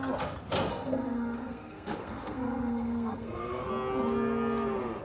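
Cattle lowing, about four moos in a row, the last one long and full from about three and a half seconds in. A single sharp knock sounds just under a second in.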